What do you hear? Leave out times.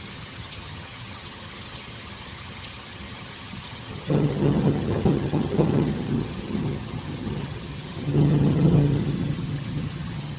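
Heavy rain falling steadily, with thunder.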